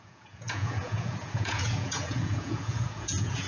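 A moment of dead silence, then a steady low hum of room and microphone noise with a few faint clicks, about one every second.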